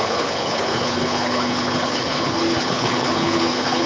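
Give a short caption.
ePropulsion Navy 3.0 electric outboard motor running under way: a steady low whine with a higher tone that comes and goes, over a steady hiss.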